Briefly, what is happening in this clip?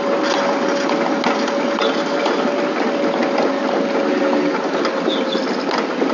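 Ride-on 7.5-inch gauge backyard railway train running on its track: a steady running noise with irregular sharp clicks of the wheels over rail joints, and a steady whine that sags slightly in pitch.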